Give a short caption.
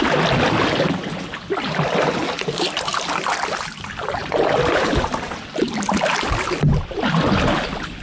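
Kayak paddle strokes in a shallow creek.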